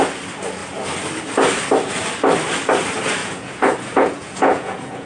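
Chalk writing on a chalkboard: a string of short, sharp taps and scrapes as letters are written, irregular, about two a second.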